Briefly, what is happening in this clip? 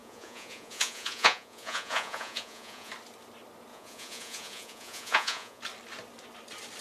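Scattered clicks and taps of a plastic seasoning shaker bottle being handled and shaken over raw chicken in a foil pan.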